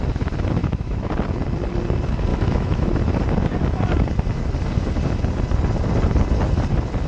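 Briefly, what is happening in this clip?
UH-60 Black Hawk helicopter in flight, heard from its open cabin door: a steady rush of rotor and twin turboshaft engine noise mixed with wind buffeting the microphone.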